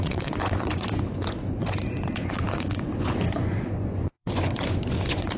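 Plastic snack wrapper crinkling in the hands as it is worked open, a dense run of sharp crackles, broken by a moment of silence about four seconds in.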